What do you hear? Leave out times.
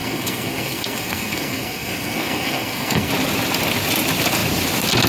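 Steady rain falling in a thunderstorm, with a few sharp knocks.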